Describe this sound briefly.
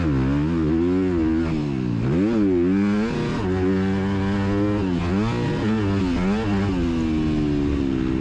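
Honda CRF250R's single-cylinder four-stroke engine being ridden hard, revving up and dropping back over and over as it accelerates and shifts gears.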